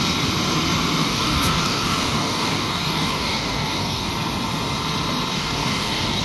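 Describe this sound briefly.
Robotic floor scrubber-dryer running: a steady whir from its scrubbing-brush and suction motors as it drives along.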